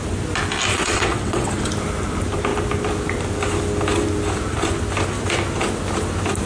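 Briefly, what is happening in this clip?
Small clicks and taps of hands fitting a new aftermarket clutch lever and its parts onto the motorcycle handlebar's clutch perch.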